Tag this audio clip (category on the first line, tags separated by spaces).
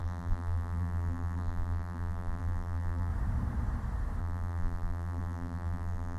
Soundscapes > Nature
phenological-recording raspberry-pi natural-soundscape alice-holt-forest field-recording nature meadow soundscape